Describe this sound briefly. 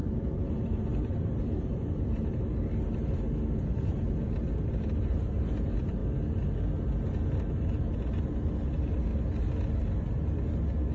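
Airliner's jet engines heard from inside the cabin, spooling up to takeoff thrust for the takeoff roll.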